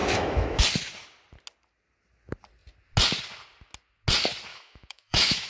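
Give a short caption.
Suppressed 300 Blackout AR-15 firing supersonic rounds through a Rugged Razor 762 suppressor: four sharp shots.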